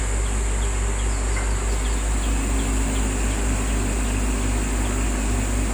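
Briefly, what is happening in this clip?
Luminous EcoWatt inverter running with its cover off: a steady low transformer hum with fan noise and a faint high whine.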